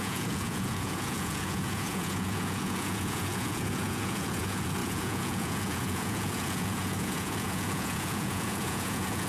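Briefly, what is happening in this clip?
Kubota DC-70 rice combine harvester's diesel engine running steadily under load while it cuts and threshes rice, a steady drone over the churning noise of the machine.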